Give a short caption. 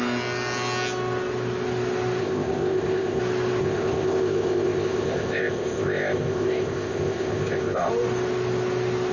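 A Powermatic shaper's 5 hp motor running with a steady hum.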